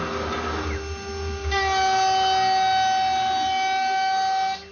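CNC router spindle running a two-flute BAP300R milling cutter with PCD inserts through aluminium, with a steady spindle whine underneath. About two seconds in, the cut turns into a loud, steady, high-pitched ringing whine, which cuts off suddenly near the end.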